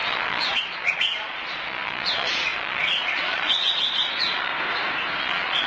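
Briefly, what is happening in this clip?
Red-whiskered bulbul singing: short, quick chirping phrases repeated throughout, over a steady, dense noisy background.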